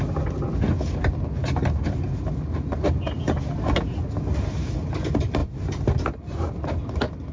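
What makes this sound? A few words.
bin latch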